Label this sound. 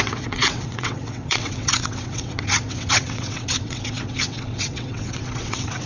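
paper tearing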